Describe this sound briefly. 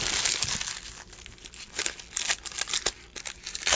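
Foil trading-card pack wrappers being torn open and crinkled by hand, an irregular crackling rustle in bursts.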